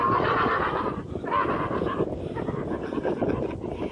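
A man laughing hard, in two wheezy, breathless bouts over the first two seconds, then trailing off, with footsteps knocking on a wooden boardwalk underneath.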